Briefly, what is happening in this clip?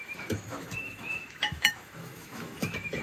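Birds chirping in short repeated calls.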